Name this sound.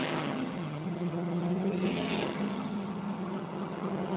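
car engine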